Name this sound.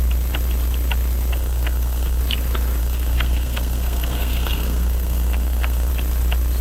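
hum and ticking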